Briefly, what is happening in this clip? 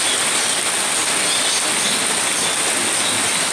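Heavy tropical rain pouring steadily, a dense even hiss of rain on leaves and surfaces with scattered drips from the eaves.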